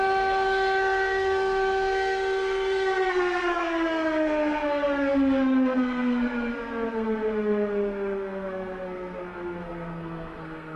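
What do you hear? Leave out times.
A siren sounding.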